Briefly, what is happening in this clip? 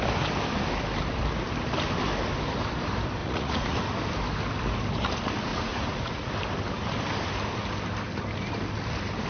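Outdoor wind blowing on the microphone: a steady rush with low rumbling gusts and a few faint clicks.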